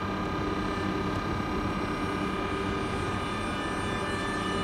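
Electric train's steady whine of several high tones, starting at once at the beginning and holding, over a low rumble.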